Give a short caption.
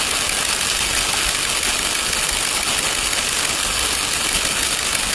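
Steady faint hiss with a thin high whine running through it: recording noise, with no distinct sound from the esparto plaiting.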